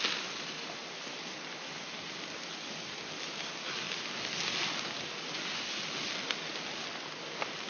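Burger patties sizzling on a metal grill grate over a crackling open campfire, a steady hiss with a few sharp pops.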